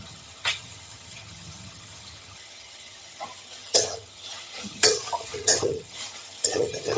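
Metal spatula scraping and stirring food in a metal kadai, a quick run of scrapes against the pan starting about three and a half seconds in, over a faint sizzle. A single sharp clink comes about half a second in.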